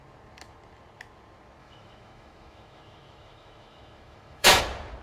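Precihole PX100 air rifle firing a single shot: one sharp crack with a short ringing tail, about four and a half seconds in, preceded by two faint clicks.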